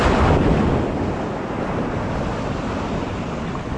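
Ocean surf breaking and washing around a wading angler, with wind buffeting the microphone. Loudest as a wave breaks at first, then a steadier wash of water.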